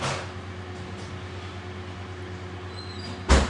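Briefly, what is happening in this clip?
Steady low hum in a kitchen.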